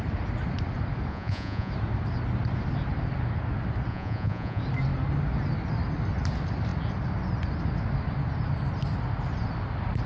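A volleyball being struck by hands and arms several times during play, each hit a sharp smack, the loudest about a second in and near the end, over a steady low background rumble.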